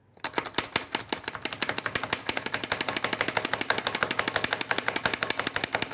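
Hand-operated food chopper chopping spinach: a fast, even run of sharp clicks from its blade mechanism, about ten a second, starting about half a second in.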